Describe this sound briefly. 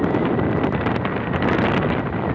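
Heavy wind noise on the microphone of a moving motorbike, with the bike's running and road noise beneath it.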